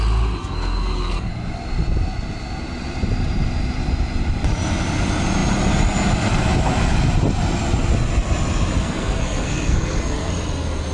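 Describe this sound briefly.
Diesel engine of a loaded Tata tipper truck running as the truck drives off.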